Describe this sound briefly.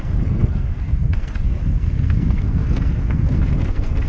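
Wind buffeting the microphone over the rumble of a mountain bike's tyres on a trail, with scattered short rattles and knocks.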